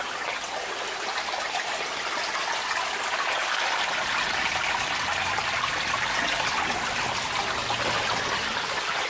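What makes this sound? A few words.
stream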